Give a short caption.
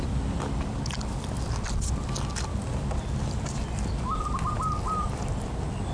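Eating blanched blood cockles: chewing with scattered sharp clicks.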